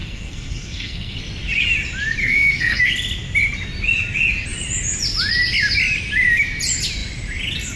Montagnole, France - An hour with blackbirds waking up
There's nothing more magical than the first bird shout on the morning. In the middle of the night, forest is a wide silent. Slowly dawn arrives, a distant hubbub is heard and the first shout emerges from the forest. Birds intensely sing in the morning in order to celebrate the fact of having survived the night (for this reason blackbirds make many shrill screams during nightfall because of anxiety). A quiet morning allows birds to reaffirm their territory possession, shouting clearly to the others. In this remote path in the forest of Montagnole (Savoy, France), I was immediately seduced by these woods immensely filled with blackbirds shouts. This is why I recorded them rising from 4:30 in the morning to later. Unfortunately the places is drowned in a constant flood of planes vomit sounds, but I had no choice. Early and temporarily exempt by this misery, I can give this recording, awakening with blackbirds.
0:48 - The first shout of the morning.
4:00 - Unleashed dogs.
7 June, 04:40